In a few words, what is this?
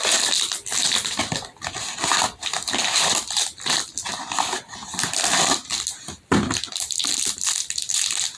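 packaging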